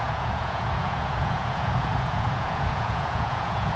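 Large stadium crowd cheering in a steady, sustained roar, celebrating a last-minute winning goal.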